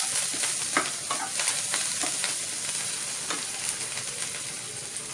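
Chopped onion, curry leaves and mustard seeds frying in hot oil in a nonstick kadhai, sizzling steadily while a wooden spatula stirs and scrapes through them, with a few sharp clicks along the way.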